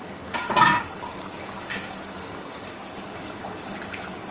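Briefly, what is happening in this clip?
Chicken curry bubbling at a boil in a steel kadai, a steady hiss of simmering.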